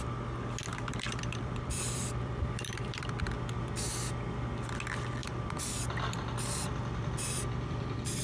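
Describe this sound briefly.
Aerosol spray-paint can sprayed in about seven short hissing bursts onto the water in a hydro-dip tub, laying the paint film for the dip, with sharp clicks between the sprays.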